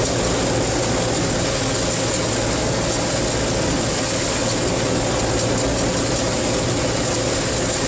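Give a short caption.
John Deere 4400 combine running steadily while cutting soybeans, its engine and threshing and header drives making one constant hum with a steady whine over it.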